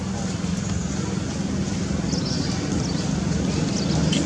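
Steady low engine hum with a few brief high chirps in the second half.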